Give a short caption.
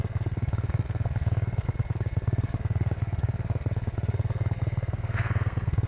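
Motorcycle engine running steadily, driving its rear wheel, which is being used as a corn sheller: cobs are held against the spinning rear tyre to strip off the kernels.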